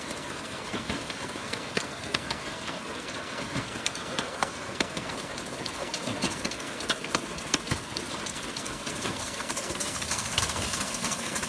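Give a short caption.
Miniature railway train running along the track, heard from a seat on the train: a steady rumble with irregular clicks and knocks from the wheels and couplings.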